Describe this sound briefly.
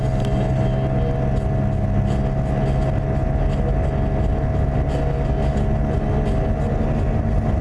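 Car driving at highway speed, heard from inside the cabin: a steady drone of engine and tyre noise with a constant hum above it.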